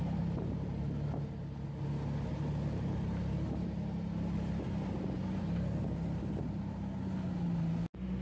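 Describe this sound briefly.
Engine of an off-road 4x4 droning steadily under way on a wet dirt trail, heard from inside the cab.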